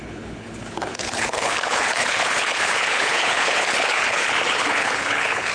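Audience applauding. The clapping swells about a second in and dies away near the end.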